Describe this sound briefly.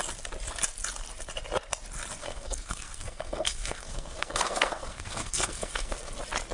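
Close-miked eating sounds: crispy fried chicken coating crackling as it is torn apart and bitten, with chewing, in many irregular small crunches.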